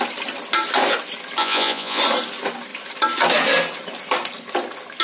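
Metal spoon stirring a pot of meat curry with water just added, scraping and knocking irregularly against the metal pot's sides, some knocks with a short ring.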